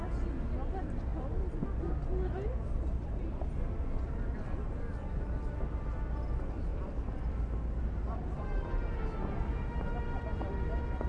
Manchester City Centre - Manchester Buskers
Perhaps the most annoying buskers in the world!